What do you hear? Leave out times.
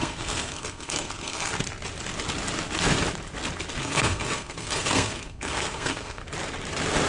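Plastic shipping bags crinkling and rustling as a parcel is handled and pulled open.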